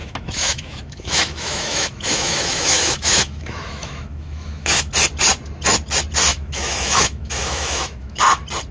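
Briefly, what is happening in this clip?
Aerosol can sprayed through its straw onto a rear brake caliper bracket, to clean the pad slide areas.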